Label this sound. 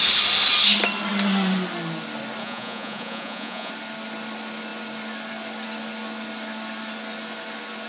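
hair dryer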